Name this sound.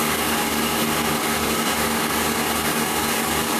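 pressure washer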